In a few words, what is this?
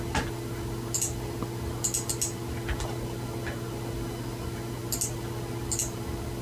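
computer mouse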